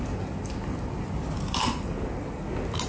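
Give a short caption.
A West Highland white terrier biting and chewing a piece of raw cucumber held out by hand.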